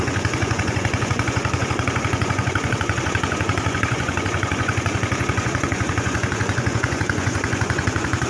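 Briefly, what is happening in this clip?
Old Petter diesel engine running steadily with an even beat, driving an irrigation water pump.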